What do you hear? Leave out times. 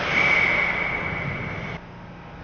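Ice hockey play in an indoor rink.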